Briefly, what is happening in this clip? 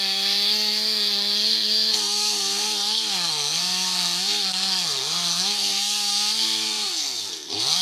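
Large Stihl two-stroke chainsaw running at high revs while cutting into a very thick tree trunk. The engine note sags and recovers over and over as the chain bites into the wood.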